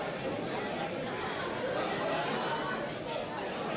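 Steady babble of a large crowd talking at once in many small groups at tables, filling a big hall with overlapping voices and no single voice standing out.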